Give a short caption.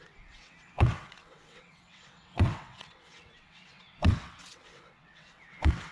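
Axe chopping into the trunk of a standing tree.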